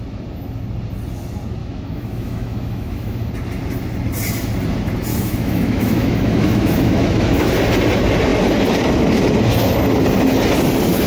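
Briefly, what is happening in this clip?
A Bangladesh Railway passenger train passing close by.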